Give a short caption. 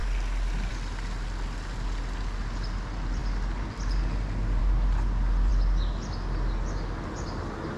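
Rainy outdoor ambience.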